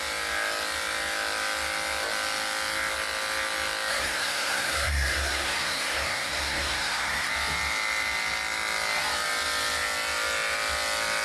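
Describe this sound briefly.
Electric dog grooming clippers running with a steady, even buzz, with a few soft low thumps.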